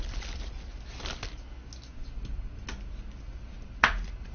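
Trading cards and their clear plastic sleeves being handled: short rustles and sliding, then a few sharp clicks, the loudest about four seconds in.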